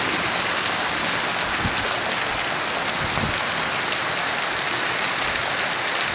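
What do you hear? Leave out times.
Heavy rain pouring steadily, with water streaming off a roof edge and splashing onto the paving below.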